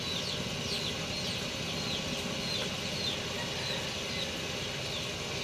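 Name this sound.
rooster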